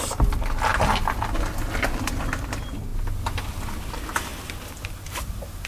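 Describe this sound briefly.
A car tyre rolling slowly over asphalt and pressing down on plastic toy balls.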